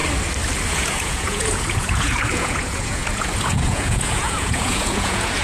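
Crowded beach ambience: a steady wash of distant voices with a few faint calls and shouts from bathers, over a low rumble of wind on the microphone.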